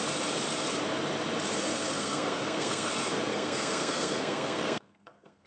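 A lathe-driven homemade belt sander runs steadily while a small wooden block is pressed against the moving belt four times; each pass is a louder hiss of abrasive on wood. The sound cuts off suddenly about four and a half seconds in, and a couple of faint clicks follow.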